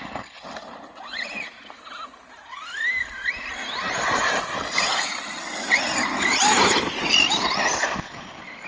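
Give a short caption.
Arrma Kraton 4S RC truck's brushless electric motor and drivetrain whining, the pitch rising and falling with repeated bursts of throttle, over tyre noise on dirt and gravel.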